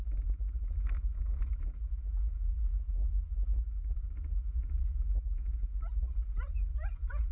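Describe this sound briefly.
2010 Jeep Wrangler JK Sport driving, a steady low rumble of road and wind.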